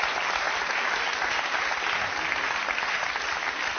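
Studio audience applauding steadily, a dense even clapping throughout.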